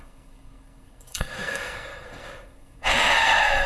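A person breathing close to a microphone: a click, a soft breath, then a louder sigh about three seconds in.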